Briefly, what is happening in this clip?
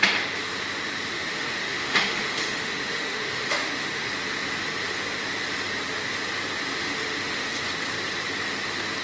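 A steady whirring hum from a running kitchen appliance. A few sharp knocks of containers and the fridge door break it as things are put back into the fridge.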